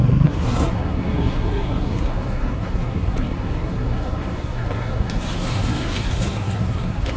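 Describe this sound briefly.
Street background noise with a steady low traffic rumble.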